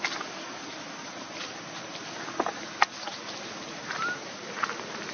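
Steady high-pitched drone of insects, with light crackling of dry leaves and one sharp click about three seconds in. A brief rising chirp comes a little past four seconds.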